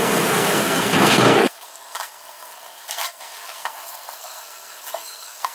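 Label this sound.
dishwashing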